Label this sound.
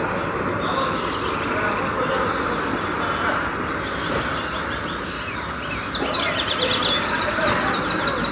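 birds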